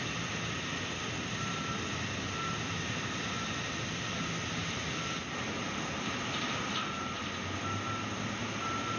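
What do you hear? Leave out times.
Tractor-loader-backhoe's diesel engine and hydraulics working as it scoops oil palm fruit bunches.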